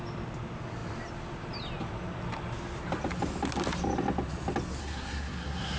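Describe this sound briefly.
An engine running steadily with a low hum.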